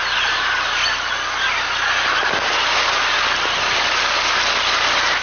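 A large flock of parrots calling all at once, a dense overlapping din of many voices. It breaks off suddenly a little before the end.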